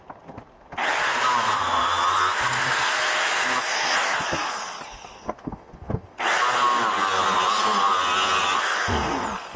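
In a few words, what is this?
angle grinder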